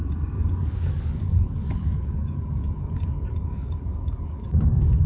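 Car road noise from inside the cabin: a steady low rumble that gets louder a little before the end.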